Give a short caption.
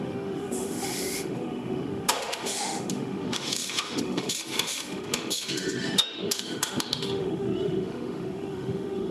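Ratchet wrench with a 12 mm socket clicking and tapping on a generator's oil drain bolt as the bolt is loosened.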